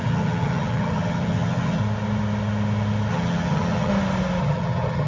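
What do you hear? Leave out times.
CAT D6R XL bulldozer's diesel engine running steadily while the dozer pushes earth.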